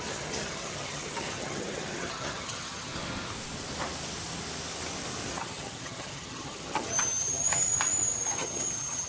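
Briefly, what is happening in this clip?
Busy street-food stall din with scattered clicks of metal tongs on frying pans.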